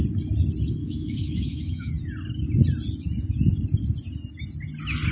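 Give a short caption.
Small birds chirping in short downward notes over a constant low rumble.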